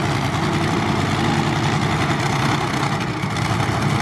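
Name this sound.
dragster engine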